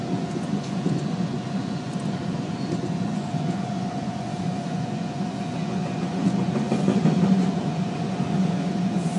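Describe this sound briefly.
TTC subway train on the Yonge line running along the track, heard from inside the car: a steady rumble of wheels on rail under a constant motor whine.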